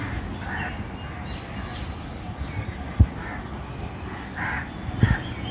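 Alexandrine parakeet giving short calls, about eight times at irregular intervals. Two low thumps come through, the louder about three seconds in and another near the end.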